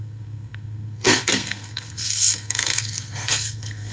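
BB gun shot: one sharp crack about a second in, followed closely by a fainter click, then a stretch of rustling and clicking and one more sharp click.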